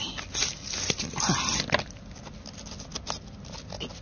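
A hiss for about the first two seconds, then faint scattered crunches and clicks of fingers handling a crystal cluster in gritty rock.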